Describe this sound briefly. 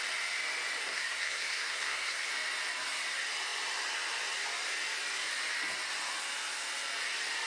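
Handheld hair dryer running steadily on high heat, blowing through long hair that is being brushed straight. Its rushing sound holds an even level throughout.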